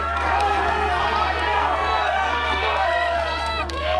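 Many spectators' voices overlapping, calling and shouting encouragement to runners in a track race, with several long held shouts.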